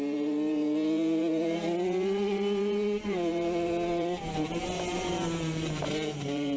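Small off-road motorcycle engine running under throttle, heard on board. Its pitch climbs steadily, drops sharply about three seconds in as the throttle is eased or a gear is changed, runs rougher and lower for a couple of seconds, then climbs again near the end. A second bike's engine runs close ahead.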